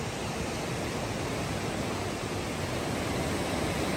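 Fast mountain river rushing over rocks, a steady full roar of water without a break.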